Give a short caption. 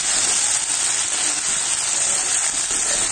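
Freshly ground tomato and spice paste sizzling in hot oil in a kadai, with a steady hiss as it is stirred with a metal spatula that taps the pan a couple of times.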